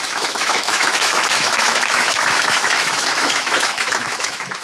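Audience applauding: many hands clapping at once, rising quickly and thinning out near the end.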